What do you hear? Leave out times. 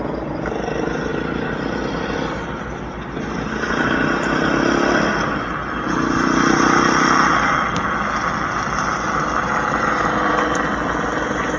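Yamaha TT-R dirt bike's single-cylinder four-stroke engine running as it rides at a distance, heard through a laptop speaker.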